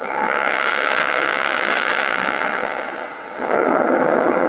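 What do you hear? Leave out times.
Waves breaking on a shore.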